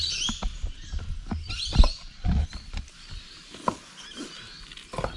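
Loose stones knocking and clacking against one another as they are handled and set onto a hand-built stone stack, a dozen or so separate knocks, the loudest about two seconds in. High chirping calls come near the start and again about two seconds in.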